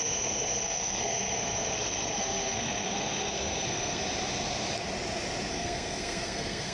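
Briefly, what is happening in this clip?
E7 series Shinkansen train running into the platform and slowing to a stop.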